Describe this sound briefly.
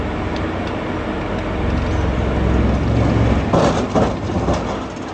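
Terex RH30F hydraulic excavator running under load while its Xcentric XR80 vibrating ripper chisels into a quarry rock face: a steady engine and hydraulic drone that swells and eases with the work, broken by several sharp cracks of rock giving way.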